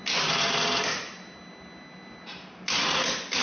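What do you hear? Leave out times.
Electric winch motor running in short bursts as it is jogged on and off by its switch, winding the line.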